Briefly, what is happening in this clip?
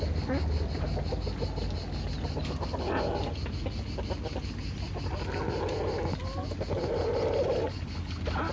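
Domestic fowl calling and clucking in a backyard, in a few short bouts.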